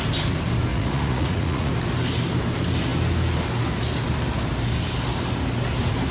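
Steady low rumble of nearby road traffic, with a few faint clicks and scrapes of a plastic fork cutting into a tamale on a paper plate.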